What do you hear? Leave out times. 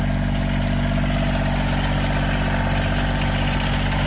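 A farm vehicle's engine running steadily at low speed.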